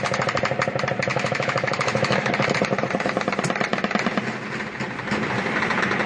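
Rapid, unbroken gunfire during a shootout, many shots a second with no pause, over a steady low engine hum.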